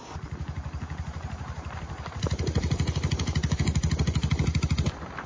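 A motorcycle engine running with a rapid, even putter. It starts abruptly, gets louder about halfway through, and cuts off suddenly near the end.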